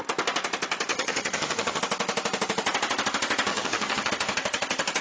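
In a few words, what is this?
power hammer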